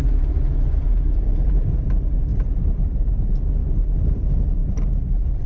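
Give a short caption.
Off-road 4x4 driving slowly along a rough dirt trail: a steady low engine and drivetrain rumble, with scattered knocks and rattles from the body and tyres over rocks.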